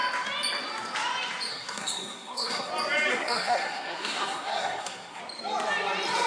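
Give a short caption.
Spectators' voices in an echoing school gymnasium during a basketball game, with a basketball being dribbled on the hardwood court.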